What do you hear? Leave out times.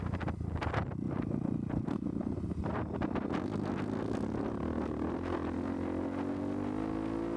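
Dirt bike engine running under way on a rough trail, its pitch rising and falling as the throttle is worked.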